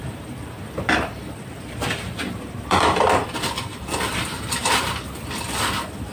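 A serving spoon knocking and scraping against a small bowl as food is scooped. One knock comes about half a second in, a loud clatter of several strokes about two and a half seconds in, then lighter taps.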